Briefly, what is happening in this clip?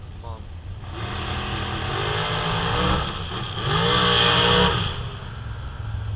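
Drag car engine accelerating hard down the strip, its pitch rising and dipping through the gears.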